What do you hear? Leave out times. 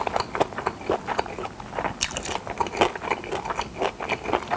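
Close-miked chewing and biting of pressed boiled pork slices (pyeonyuk): a steady run of many small mouth clicks.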